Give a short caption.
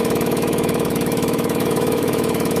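A small engine running steadily at an unchanging speed, a constant hum.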